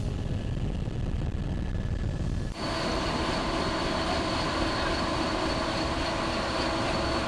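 Helicopter noise throughout. First a low, steady rumble of a helicopter heard from inside the cabin in flight. About two and a half seconds in it changes abruptly to a single-turbine AS350-type helicopter running on the ground with its rotor turning, a steady engine roar with a high turbine whine over it.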